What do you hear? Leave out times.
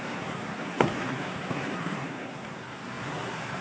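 River water rushing over rocks, a steady hiss of flowing water.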